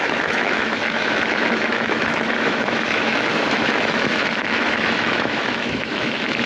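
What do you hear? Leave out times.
Bicycle tyres crunching over a gravel road while riding, a loud, steady rushing noise picked up by a handlebar-mounted camera.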